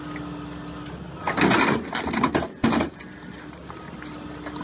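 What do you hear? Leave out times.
Hydraulic excavator's diesel engine running steadily under a rigid concrete pulverizer, with a hum that comes and goes. About nine loud crunching bursts spread through it as the jaws crack concrete blocks and broken pieces fall away.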